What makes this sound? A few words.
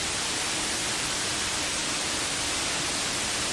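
race cars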